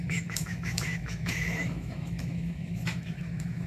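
Small taps and scratches of a craft knife tip on paper as a sticker is lifted from a planner page, with a brief scrape about one and a half seconds in, over a faint steady hum.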